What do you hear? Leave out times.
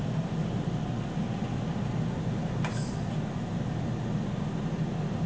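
Inside a JR Central 313 series electric commuter car accelerating away from a station: a steady rumble of wheels and running gear.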